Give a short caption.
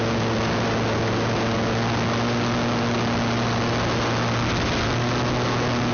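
Propeller engine of an Extra 300 aerobatic plane running in flight, heard with heavy wind rush on the on-board microphone.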